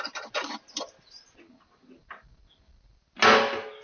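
Light clicks and taps of fuel hoses and the fuel filter being handled under a car, then about three seconds in a single sharp knock that rings briefly and fades as a hose is pulled free.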